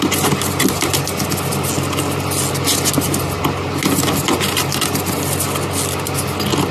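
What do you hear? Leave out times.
Small clicks and taps from handling tools and phone parts during smartphone repair work, at irregular intervals, over a steady low hum.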